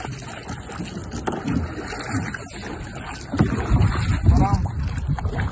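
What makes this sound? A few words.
wind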